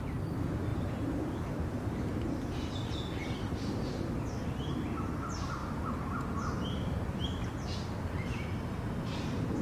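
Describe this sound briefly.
Several wild birds calling in the background.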